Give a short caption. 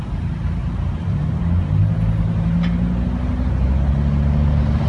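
Road traffic on a slushy, snow-covered city street: cars driving past with engine hum and tyres hissing through wet slush.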